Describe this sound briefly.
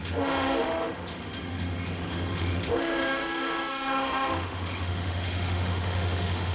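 Freight train's diesel locomotive horn sounding for the grade crossing.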